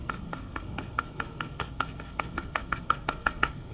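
Pastel pencil making short, quick strokes on drawing paper: a regular run of light ticks, about five a second, growing louder and stopping shortly before the end.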